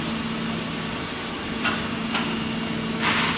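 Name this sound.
injection moulding machine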